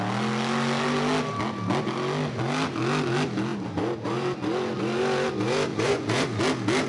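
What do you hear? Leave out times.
Monster truck engine revving hard in quick repeated throttle blips, with sharp cracks mixed in.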